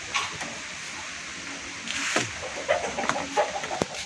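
Chickens clucking, in a few short calls mostly in the second half, with a sharp click near the end.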